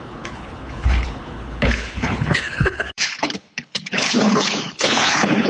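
Thumps and scraping as a cat bats a round toy across a wooden floor. About two and a half seconds in there is a sudden cut, and then louder scuffling and knocks as a cat jumps onto a table beside a laptop.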